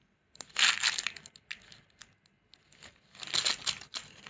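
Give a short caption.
Crinkly candy wrappers of individually wrapped jelly sweets being handled and pulled open by hand. The crackling comes in bursts with a few short pauses between them.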